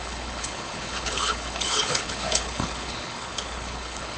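Scattered light clicks and taps of small hand work on wiring, as wires are connected to a solid state relay.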